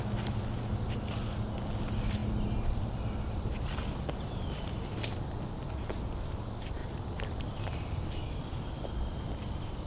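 A steady, high-pitched chorus of insects in the woods, with the scattered light crunches of footsteps on dry leaf litter.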